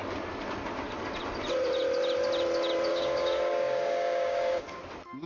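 Steam locomotive running with a steady rush of noise, then about one and a half seconds in sounding one long steam-whistle blast of several steady tones that stops about four and a half seconds in.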